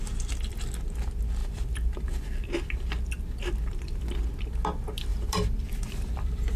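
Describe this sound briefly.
Wet squelching and dripping as saucy shrimp are handled with gloved hands in a glass dish of seafood-boil butter sauce, with a metal spoon scraping and clinking against the glass. Many short clicks and crackles run over a steady low hum.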